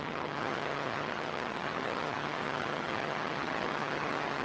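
Steady rushing noise of ocean surf beyond the beach seawall, even and unbroken, with no distinct events.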